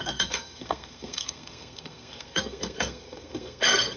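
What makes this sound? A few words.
pot lid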